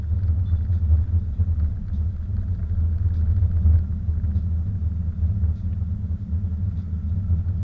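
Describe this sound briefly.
Car driving on a snow-covered road, heard from inside the cabin: a steady low rumble of engine and tyre noise.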